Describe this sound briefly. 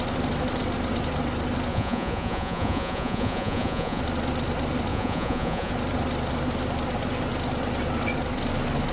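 Scania L94UB bus's 9-litre five-cylinder diesel engine running steadily, heard from inside the saloon.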